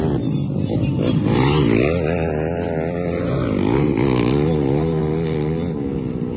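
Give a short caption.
Race motorcycle engines revving hard through a dirt-track corner, the pitch rising and falling again and again with the throttle.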